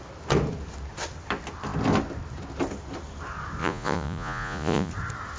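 A car door slammed shut about half a second in, followed by lighter clicks and footsteps on block paving.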